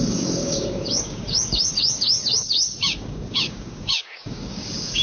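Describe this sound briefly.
Songbird chirping.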